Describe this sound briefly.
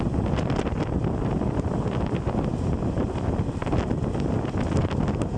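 Wind buffeting the microphone at the window of a passenger train running at speed, over the steady rumble of the coach on the rails, with a few faint clicks.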